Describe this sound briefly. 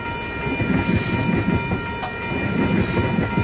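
A train passing close by.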